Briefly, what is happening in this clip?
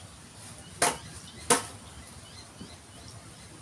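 A mallet driving a chisel into a eucalyptus forest red gum didgeridoo, giving sharp knocks on the wood. The knocks come in three bouts.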